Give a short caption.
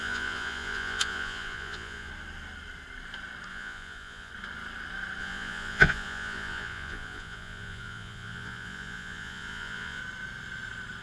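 Quad (ATV) engine running off-road, its revs rising and falling as it works along a dirt trail.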